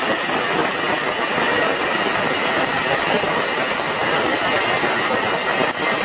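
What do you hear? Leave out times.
Steady rushing jet noise of an aircraft in flight.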